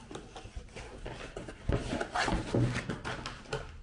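Cardboard shipping box being opened by hand: flaps and packaging rustling, with a few short knocks about two to three seconds in.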